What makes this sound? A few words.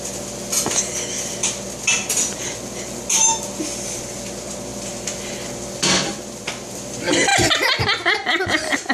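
cooking pan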